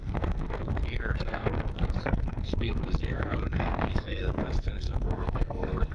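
Wind buffeting the microphone in a steady, loud rumble, with several people talking in the background.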